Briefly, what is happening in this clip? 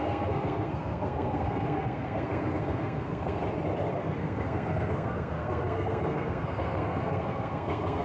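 Indian Railways passenger coaches rolling past, their wheels clattering steadily over the rail joints.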